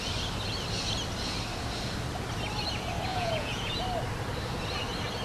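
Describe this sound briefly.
Outdoor birdsong: many small birds chirping.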